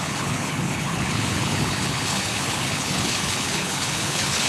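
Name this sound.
rain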